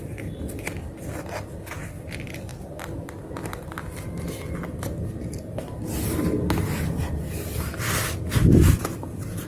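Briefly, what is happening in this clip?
A sheet of calendar paper being folded and creased by hand: soft rustling and sliding of the paper with scattered crackles.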